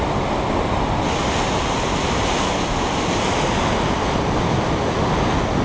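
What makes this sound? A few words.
rushing noise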